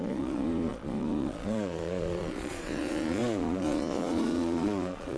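Enduro dirt bike engine revving up and down as the throttle is repeatedly opened and closed, its pitch rising and falling with brief drops in level.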